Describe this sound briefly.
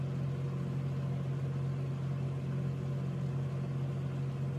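Fishing boat engine idling, a steady low hum that holds the same speed throughout.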